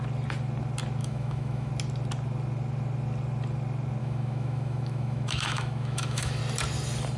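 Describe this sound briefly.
Phone handled close to its microphone.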